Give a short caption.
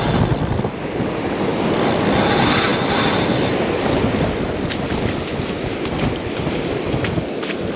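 Wind buffeting the microphone over the wash of breaking surf.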